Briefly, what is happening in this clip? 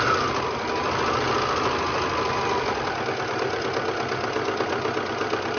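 Overlock (serger) sewing machine running at a steady speed, stitching a seam in jersey knit.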